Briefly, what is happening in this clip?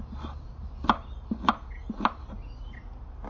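Kitchen knife chopping vegetables on a board.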